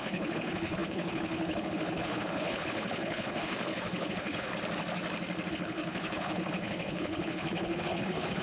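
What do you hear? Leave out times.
APOKOTOS 6 hp four-stroke outboard running in a test barrel of fresh water.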